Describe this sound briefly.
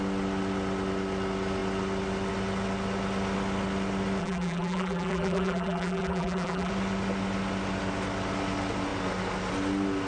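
Heavy diesel engine of a construction machine running steadily under load.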